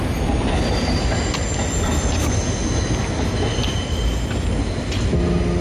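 Passing train on rails: a steady low rumble with faint high wheel squeal and a few light clicks.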